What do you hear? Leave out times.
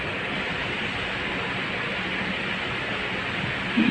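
Steady airy hiss of an oxygen machine running and feeding a sleeping patient's face mask.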